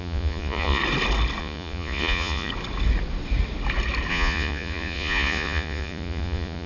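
Kayak paddle strokes dipping and pulling through river water, faint and about one a second, over a low rumble.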